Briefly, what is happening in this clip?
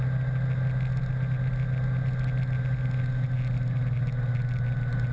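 Motorcycle at a steady cruise: a constant low drone of engine and wind.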